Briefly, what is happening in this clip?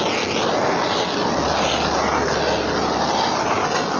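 Handheld gas torch burning with a steady rushing hiss, its flame swept back and forth over freshly poured epoxy resin to draw out and pop air bubbles. The sound swells and fades a little as the flame moves.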